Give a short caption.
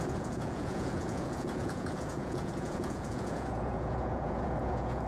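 Scania N94UB double-decker bus heard from inside while driving: the nine-litre five-cylinder diesel's steady drone with a constant whine, road noise and light interior rattles.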